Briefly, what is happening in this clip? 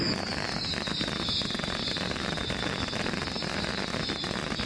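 Aerial fireworks barrage: a dense, continuous run of shell bursts and crackling.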